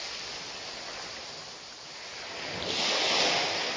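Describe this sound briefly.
Small waves breaking and washing up a sandy beach, each one swelling to a hiss and fading away.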